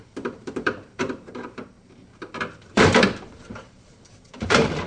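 Refrigerator water reservoir access panel being worked loose from its mounting posts with a flathead screwdriver: light plastic clicks and rustling, with a sharp knock about three seconds in and a smaller one near the end.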